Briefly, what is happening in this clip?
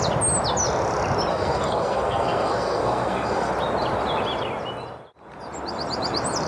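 Eurasian wren singing.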